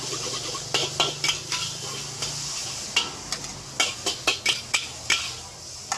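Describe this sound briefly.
Metal spatula clattering and scraping against a wok as char koay teow is stir-fried over a charcoal fire, with oil sizzling between the strikes.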